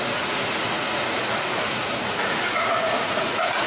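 Mushrooms sizzling steadily in smoking-hot oil in a stainless steel sauté pan while they brown. Late on, the pan is lifted and tossed, with a few short metallic scrapes and a sharp clank of the pan on the gas burner grate.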